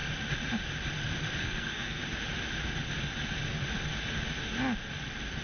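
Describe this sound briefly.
Arctic Cat snowmobile running at trail speed, heard from the rider's seat.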